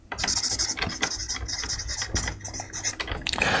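Felt-tip marker scratching on flipchart paper in a quick run of short strokes as words are written by hand, faint, beginning a moment in.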